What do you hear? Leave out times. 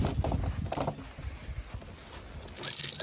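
Heavy steel chain rattling and clinking as it is wrapped and hooked around a log, with scattered sharp clinks.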